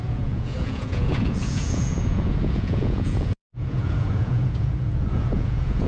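Rumble of a moving express passenger train heard from on board, wheels running on the track, with a brief high squeal about one and a half seconds in. The sound cuts out for a split second a little before three and a half seconds in, then the same running noise resumes.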